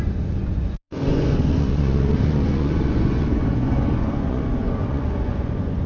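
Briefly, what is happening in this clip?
Yamaha Aerox scooter running at speed.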